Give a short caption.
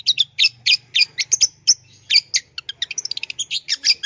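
Long-tailed shrike (cendet) singing. A few sharp single notes come first.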